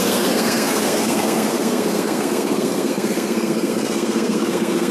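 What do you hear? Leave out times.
A large bus's diesel engine idling steadily.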